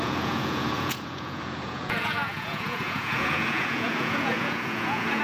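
Motorcycle engines running at a petrol pump, with people talking in the background; a steady engine hum sets in about two-thirds of the way through.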